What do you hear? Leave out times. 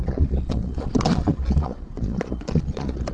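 Irregular knocks and thumps in an inflatable boat while a caught rainbow trout is being killed.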